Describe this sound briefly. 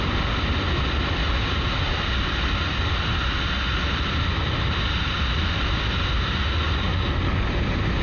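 Loud, steady rush of wind over a wingsuit pilot's on-body camera microphone in full flight.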